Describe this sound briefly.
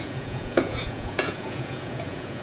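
Metal fork picking salad out of a plastic bowl: a run of short clicks and scrapes.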